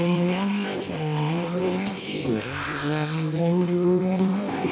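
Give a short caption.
Bridgeported turbo 13B rotary engine in a Toyota KE25 Corolla revving hard during a burnout, its pitch swinging up and down repeatedly.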